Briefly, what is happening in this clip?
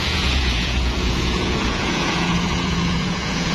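Diesel engine of a bare Hino RK bus chassis running as it drives past. After a sudden cut, wind buffets the microphone over the engine.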